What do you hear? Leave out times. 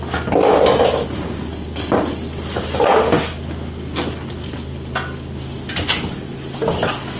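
Carrot pieces dropped into a roasting pan and a raw turkey shifted in it.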